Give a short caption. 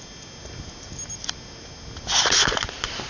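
Handling noises.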